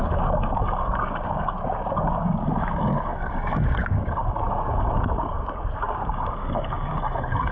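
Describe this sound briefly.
Underwater sound picked up through an action camera's housing: muffled, continuous gurgling and rushing water, with a few brief louder knocks.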